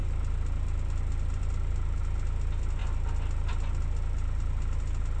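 Crawler excavator's diesel engine running steadily as a low, even rumble while the machine works, loading soil into a dump truck.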